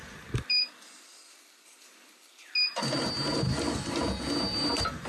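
Ricoma 1501 multi-needle embroidery machine: a short beep from its control panel about half a second in and another near the middle. Its drive motors then run for about two seconds with a steady high whine, tracing the design outline on the hooped beanie, and stop with a click.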